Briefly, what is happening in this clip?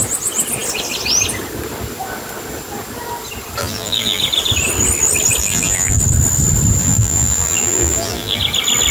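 A songbird singing short phrases of quick repeated high notes, several times over, with a thin steady high-pitched hum underneath.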